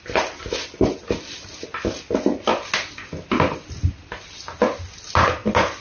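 Clear plastic spatula scraping and tapping against white bowls as crumbled tofu salad is pushed from a large bowl into a small one: a string of soft knocks and scrapes, the loudest a pair about five and a half seconds in.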